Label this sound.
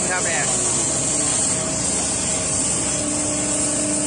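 excavator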